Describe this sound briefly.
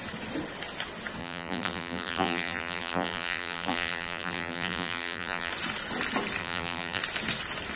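Hot oil sizzling in a small pan as a tadka of garlic, onion, mustard seeds, cumin and dried red chillies fries: a steady hiss with scattered crackles, stirred with a metal spoon.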